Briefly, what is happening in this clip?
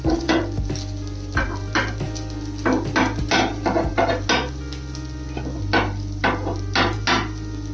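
Wheat-flour snack sizzling in an oiled pan over a low flame, with runs of sharp clinks and scrapes of a spoon or spatula on metal.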